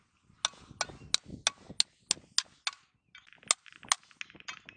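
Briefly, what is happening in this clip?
A sickle-like knife blade tapping a snail shell to crack it.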